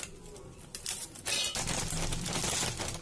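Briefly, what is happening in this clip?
Parle-G biscuits snapped in half by hand, the pieces dropping and clattering into a stainless-steel mixer-grinder jar: a string of dry snaps and clinks.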